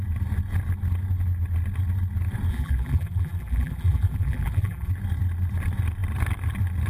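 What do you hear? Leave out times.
Steady low rumble of wind and road vibration picked up by a bicycle-mounted action camera while the bike rolls along a street, with faint small rattles from bumps.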